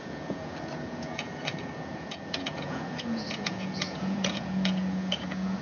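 Scattered metallic clicks and ticks of an open-end wrench and a banjo fitting against an aluminium diesel fuel feed pump held in a bench vise, as the fitting is put on and tightened. A motor vehicle's engine hums in the background, its pitch rising in the second half.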